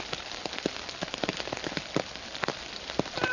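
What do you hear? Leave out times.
Heavy rain falling steadily on leaves and undergrowth, full of sharp individual drop hits.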